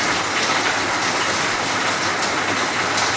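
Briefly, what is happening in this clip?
Water pouring and splashing steadily into a reactor building basement through a breach where groundwater leaks in, a constant rush like heavy rain.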